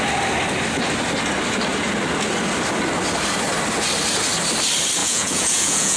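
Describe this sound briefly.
Steam locomotives rolling slowly past at close range: steady running noise of wheels and rods on the track, with rail clatter.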